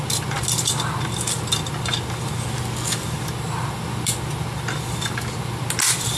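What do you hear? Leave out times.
Scattered small metallic clicks and clinks from hands working on a reel-to-reel deck's transport, where the rewind brake's adjusting nut has just been twisted to ease its pressure, over a steady low hum.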